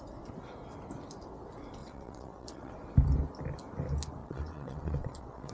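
Footsteps on a paved path at walking pace: low thuds about twice a second, starting about two and a half seconds in and continuing, with faint scattered ticks from handling of the hand-held camera stick.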